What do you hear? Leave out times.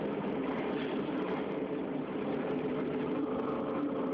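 Heavy vehicle engine running steadily at an even speed.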